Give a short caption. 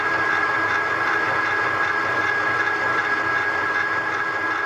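Matsson Zetterlund VF600 milling machine running steadily with a face mill on a cast iron part, a constant hum with a clear high whine.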